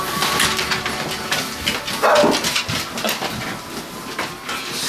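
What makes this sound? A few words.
dog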